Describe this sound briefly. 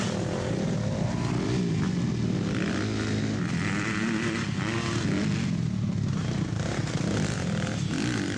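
Motocross dirt bike engines revving on a track, their pitch rising and falling over and over as the riders open and close the throttle.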